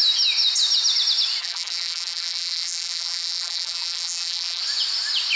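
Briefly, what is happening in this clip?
Field ambience: a steady high-pitched insect drone.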